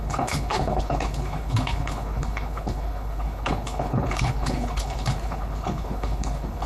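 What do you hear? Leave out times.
Plastic housings of Allen-Bradley Compact I/O modules clicking and knocking as they are handled, aligned and latched onto the controller. The clicks come at irregular moments, a few of them sharper, over a steady low hum.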